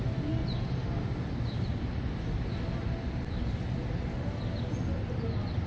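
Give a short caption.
Waterfront city ambience.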